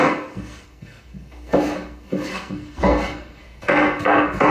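A kitchen knife chopping a raw potato into small pieces on a cutting board: about seven sharp knocks of the blade hitting the board. One comes at the start, then a pause of over a second, then the strokes come faster toward the end.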